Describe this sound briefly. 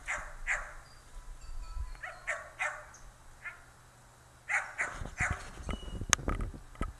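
Dog barking: a quick run of short, high barks, a few more after a short pause.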